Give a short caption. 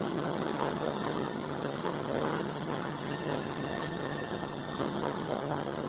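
New MBTA Orange Line subway train (CRRC-built cars) arriving at the platform, a steady rumble of motors and steel wheels on rail.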